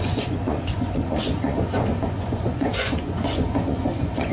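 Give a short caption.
Silicone-tipped kitchen tongs picking up and turning asparagus spears on a parchment-lined metal oven tray: scattered light clicks and taps with soft rubbing of paper, over a faint steady hum.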